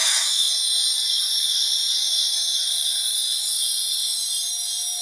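Small cordless electric screwdriver whirring steadily at high pitch as it backs a small screw out of an RC car's plastic portal axle housing.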